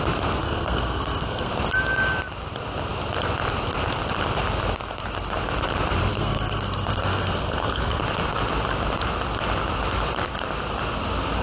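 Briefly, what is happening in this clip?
Heavy rain pouring down, with many sharp taps of drops striking hard surfaces.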